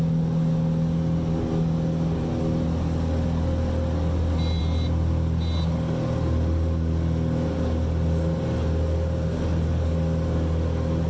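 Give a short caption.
Light single-engine airplane's piston engine and propeller during the takeoff roll and climb-out, heard from inside the cabin.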